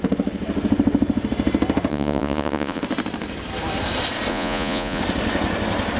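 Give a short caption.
Boeing Chinook tandem-rotor helicopter flying a display pass, its two three-bladed rotors making a loud, fast, even chop.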